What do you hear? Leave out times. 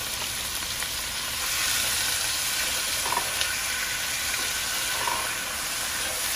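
Diced raw chicken breast sizzling in hot olive oil in a high-sided nonstick pan as the pieces are spread out, with a few soft knocks.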